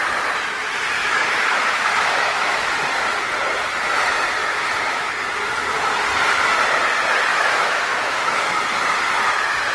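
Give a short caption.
Freight train of container wagons rolling past close by: steady wheel-on-rail noise with a wavering high-pitched squeal from the wheels.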